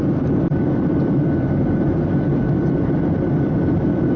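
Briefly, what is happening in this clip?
Steady drone of an aircraft in flight, heavy in the low range, with a faint high whine held on one pitch.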